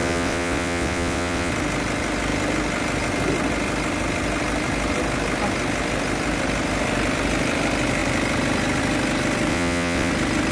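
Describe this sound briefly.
Nissan Patrol's direct-injection diesel engine idling steadily, heard up close in the open engine bay.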